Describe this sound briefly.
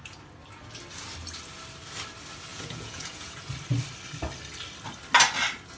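Water being poured into a large nonstick pot, splashing and swirling as it fills, for boiling rice. Several sharp knocks come with it.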